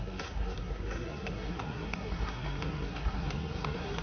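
Hazard flashers of a 2021 Dodge Journey SXT ticking evenly, about two to three clicks a second, in the cabin. Under them is the steady low hum of the 2.4-litre four-cylinder engine idling.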